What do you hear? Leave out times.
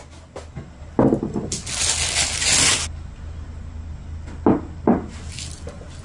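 Bowls set down on a wooden table: one knock.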